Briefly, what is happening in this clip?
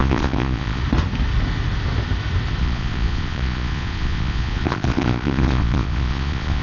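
Aerial firework shells bursting in irregular clusters of sharp bangs, some single and some in quick runs, over a steady low rumble.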